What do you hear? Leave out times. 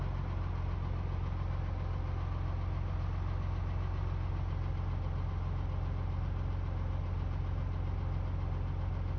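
Tractor engine running steadily, heard from inside the cab, while the dump wagon's box is hoisted to tip out its load of sawdust.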